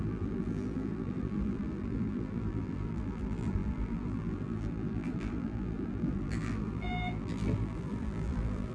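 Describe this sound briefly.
Steady low rumble of train noise heard inside a driver's cab.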